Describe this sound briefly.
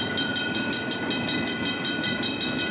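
Two Griswold mechanical railroad crossing bells ringing rapidly and without pause as a double-stack intermodal freight train rolls slowly through the crossing, its wheels rumbling and clicking over the rail joints.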